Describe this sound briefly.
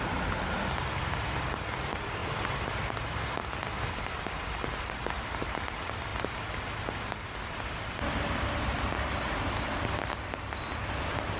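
Rain falling.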